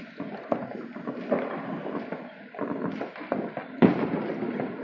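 Many fireworks going off across a city, a dense run of overlapping bangs and crackles, with one sharper, louder bang about four seconds in.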